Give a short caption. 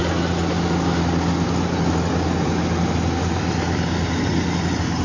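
Rice combine harvester's engine running steadily under load with a low, even hum and threshing noise.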